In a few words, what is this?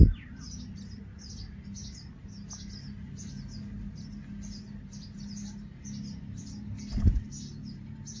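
bird chicks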